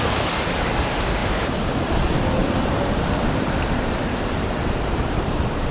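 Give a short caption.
Steady rushing noise of wind blowing across the microphone, mixed with ocean surf breaking.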